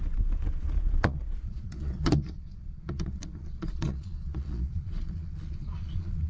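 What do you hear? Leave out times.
Steady low rumble of a motor vehicle.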